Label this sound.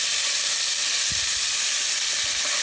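frying food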